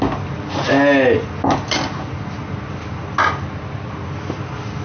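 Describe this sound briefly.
Sharp knocks and clatter of kitchen things on a counter as a wooden mortar is handled and set down on a plastic cutting board.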